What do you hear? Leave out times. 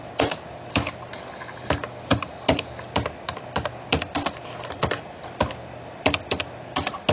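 Typing on a low-profile white keyboard: runs of quick, irregular key clicks with brief pauses between them.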